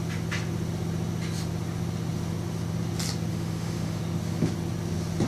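Steady low electric hum, with a few short light taps and knocks in the second half as a baby's hands grip and bump the rim of a clear plastic storage bin.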